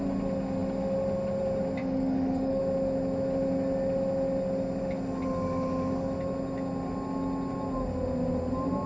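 Caterpillar 385C excavator's diesel engine and hydraulic pumps working under load, heard from inside the cab, as the bucket digs into dirt and curls up a full load. A steady drone with a few held tones that shift slightly in pitch, and a couple of faint ticks.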